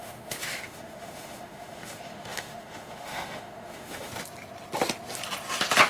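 Packaging being handled: scattered rustles and small clicks as a small red gift bag is opened and the box contents are sorted, with a cluster of louder rustles near the end.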